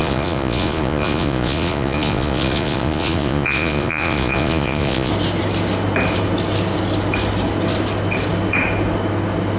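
Stone pestle pounding green bird's-eye chillies with salt in a stone mortar for a coarse chilli paste: a steady run of knocks and mashing, with a few sharper, ringing stone-on-stone clinks. The pounding stops near the end.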